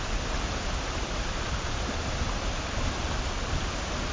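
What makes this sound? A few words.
waterfall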